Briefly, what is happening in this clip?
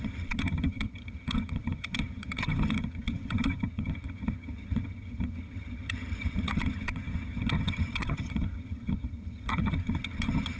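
Mountain bike ridden down a wet, slippery peat trail, heard from a helmet camera: tyres rumbling over the rough mud with frequent knocks and rattles from the bike.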